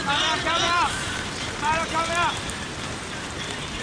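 Players shouting calls during rugby play: two bursts of loud, high-pitched shouts, about a second in and again around two seconds, over a steady background hiss.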